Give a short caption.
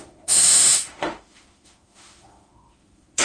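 Small 50cc mini-bike engine being turned over on its electric starter: a short burst of rhythmic cranking.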